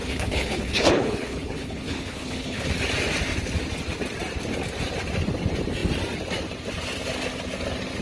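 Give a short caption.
CIFA truck-mounted concrete boom pump running steadily while pumping concrete.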